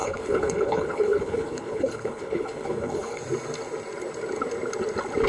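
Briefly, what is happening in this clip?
Underwater reef ambience picked up by a submerged camera: a steady, muffled water rush with a few sharp isolated clicks.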